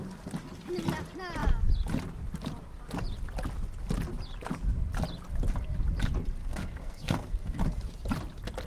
Laâssilat, Maroc - Bidons deau sur une charrette
Le son de l'eau qui va et vient dans un bidon. Cette eau était à l'arrière d'une charrette.
Son enregistré par Kais Ayman et Mohamed.
Sawt dyl lma kimchi w yji f bota dyl lma kbira. Had lbota kant fwahd l araba.
Sawt khdah Kais, Ayman w Mohamed
cercle de Bouskoura, Province Nouaceur إقليم النواصر, Casablanca-Settat ⵜⵉⴳⵎⵉ ⵜⵓⵎⵍⵉⵍⵜ-ⵙⵟⵟⴰⵜ الدار البيضاء-سطات, 7 March 2021, ~13:00